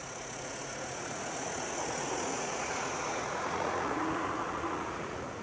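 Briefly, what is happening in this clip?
Road traffic: a steady low engine hum with vehicles swelling past several times.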